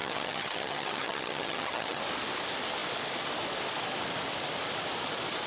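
Water fountain splashing, a steady, even rushing of falling water.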